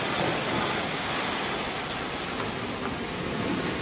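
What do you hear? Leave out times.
Storm wind and heavy rain making a loud, steady rush.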